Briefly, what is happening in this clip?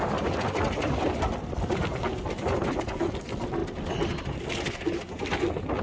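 Wind buffeting and rumble on a moving camera's microphone, with irregular knocks and jostling as it travels over rough pasture ground.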